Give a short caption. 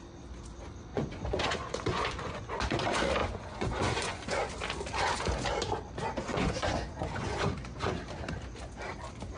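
A Rottweiler jumping and scrabbling up a wooden privacy fence after an opossum.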